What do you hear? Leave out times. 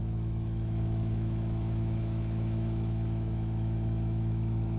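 A small boat's motor running steadily under way, its pitch holding constant, with a steady hiss over it.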